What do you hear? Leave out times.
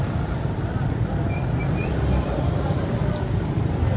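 Busy street traffic: vehicle engines running and passing in a steady low rumble.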